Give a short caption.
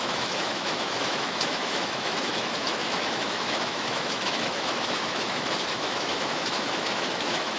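Steady rainfall: an even, unbroken hiss of many drops that does not let up or change.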